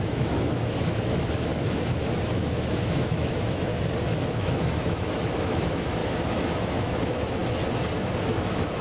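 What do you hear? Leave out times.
Class 33 diesel locomotive's Sulzer eight-cylinder engine running steadily, heard from inside the cab, mixed with the rumble of wheels on the rails as the train moves slowly.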